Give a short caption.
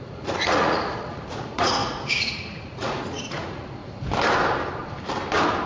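Squash rally.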